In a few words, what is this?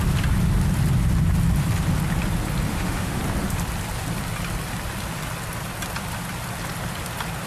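thunderstorm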